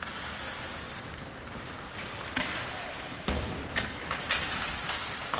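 Ice hockey play on the rink: skates scraping on the ice and sharp knocks of sticks and puck. Several knocks come from about two and a half seconds in, the loudest about a second later.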